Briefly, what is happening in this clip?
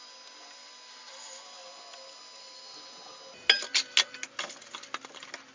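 Foam block pushed through a hot-wire foam cutter: a faint steady hum, the foam squeaking as it slides over the wooden base, and scattered sharp knocks as the cut pieces are handled and set down.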